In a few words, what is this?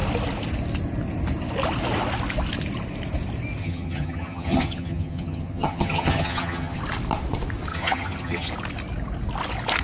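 fishing net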